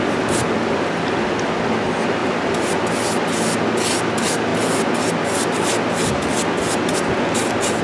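Bristle brush scrubbing polyurethane varnish into a carved wooden figure: a dry, scratchy rubbing in quick repeated strokes, over a steady low hum.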